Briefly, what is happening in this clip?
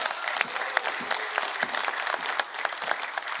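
Applause from members seated in a parliamentary chamber.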